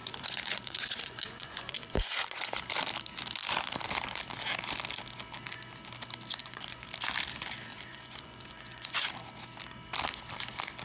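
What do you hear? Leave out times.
Foil wrapper of an Elite Extra Edition baseball card pack being torn open and crinkled.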